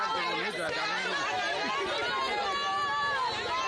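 A crowd of distressed people crying out and shouting at once, many voices overlapping, in grief and consternation.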